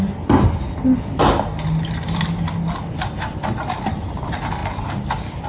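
Two sharp knocks, then a pastry brush greasing a metal bundt cake pan in many faint, quick scratchy strokes.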